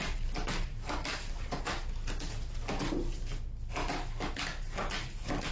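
A tarot deck being shuffled by hand: a run of irregular soft card slaps and flicks, several a second.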